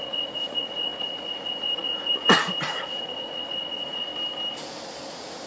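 Class 156 diesel multiple unit standing at a station, its diesel engine idling with a steady hum inside the carriage. A steady high-pitched tone sounds over it and stops about four and a half seconds in, and a sharp clack comes about two seconds in.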